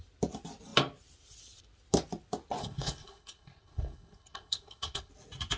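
Handling noise from a plastic laptop cooling pad and its USB cable being picked up and turned over: irregular light clicks, taps and knocks.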